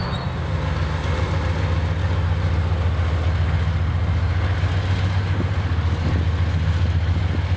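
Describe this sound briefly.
Diesel locomotive of a CSX rail train running with a steady low hum as the train moves along the track.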